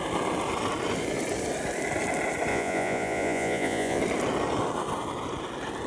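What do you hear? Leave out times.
Gas camping stove burning with a steady rushing roar under a pot of onions and carrots frying in oil.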